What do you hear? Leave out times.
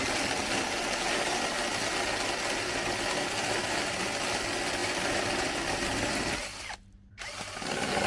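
Cordless brushless drill driving a chainsaw attachment, its chain cutting through wood: a steady motor whine under the chain's rasp.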